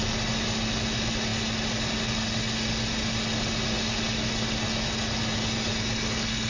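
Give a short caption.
Glassblowing bench torch burning with a steady hiss, over a constant low hum of shop equipment.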